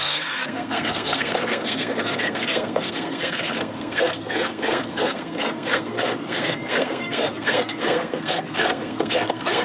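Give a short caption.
An electric motor-driven sanding drum running with a steady hum while the wooden clock body is pressed against it, the wood hissing against the abrasive.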